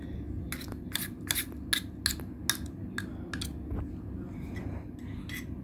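Homemade glue-and-detergent slime being mixed by hand in a clear plastic cup: a quick run of about nine sharp clicks and squelches over roughly two seconds, then softer handling sounds.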